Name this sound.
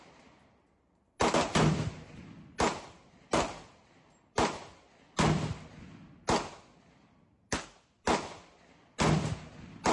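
rifle gunfire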